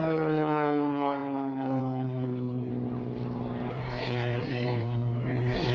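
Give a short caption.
MXS aerobatic plane's piston engine and propeller running at high power as it flies past.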